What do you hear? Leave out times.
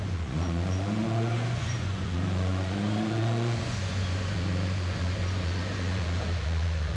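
Turbocharged Honda K-series four-cylinder in a Civic EG hatchback run on a chassis dyno: a few revs early on.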